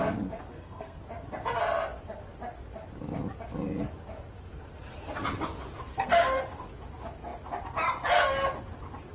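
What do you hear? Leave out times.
An animal calling over and over.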